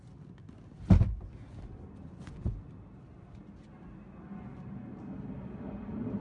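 Hinged seat-storage lid on a fibreglass boat dropping shut with a loud thump about a second in, followed by a lighter knock a second and a half later.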